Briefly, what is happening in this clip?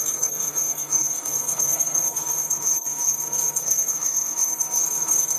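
Metal lathe cutting a steel flange, the tool giving a steady high-pitched squeal.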